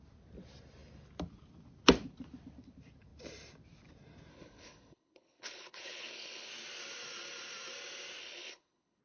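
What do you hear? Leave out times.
Power drill with a pocket-hole bit boring through a pocket-hole jig's guide into a wooden board.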